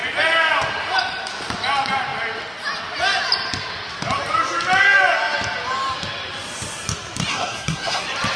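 A basketball bouncing on a hardwood gym floor as it is dribbled, several knocks clustered about halfway through and again near the end, with players and spectators calling out in the echoing hall.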